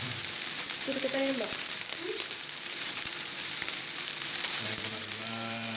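Skewers of marinated chicken satay sizzling on a hot grill pan over a gas burner, a steady hiss of fat and marinade frying, the satay nearly done.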